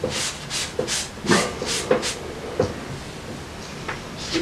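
Chalk writing figures on a blackboard: a quick run of short scratching strokes and taps in the first two and a half seconds, then a couple more near the end.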